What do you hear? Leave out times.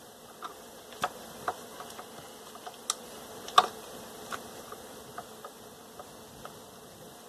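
Scattered small metallic clicks and taps of a screw and screwdriver being worked into the side of a stereo receiver's metal cabinet.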